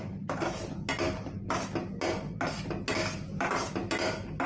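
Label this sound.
spatula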